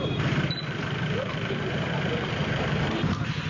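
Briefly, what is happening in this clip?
Busy street noise: traffic running and people talking in the background.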